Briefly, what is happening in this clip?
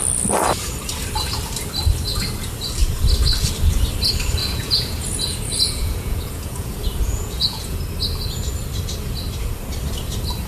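Small birds chirping faintly in the background, short high chirps repeating on and off throughout.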